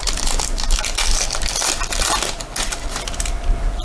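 Papery rustling and crinkling as a stack of Donruss trading cards is handled in gloved hands, a quick run of crisp scrapes that dies down about three and a half seconds in.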